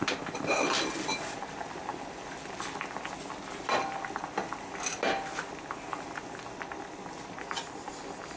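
Donabe clay pot's ceramic lid lifted off with a short scraping rattle, then two sharp ringing clinks of pottery a little over a second apart. Rice porridge simmering in the open pot, with faint bubbling pops throughout.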